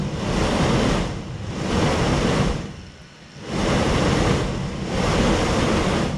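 A DC motor spinning a 3D-printed fan blade, giving a loud rush of air that swells and fades about every second and a half, with one deeper lull around the middle.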